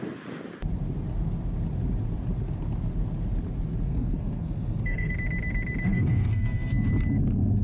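Road and engine rumble inside a 2019 Kia Seltos's cabin as it drives at a target car. About five seconds in, a high rapid beeping starts and turns into a steady tone for a second or so: the forward collision warning alert of the autonomous emergency braking system.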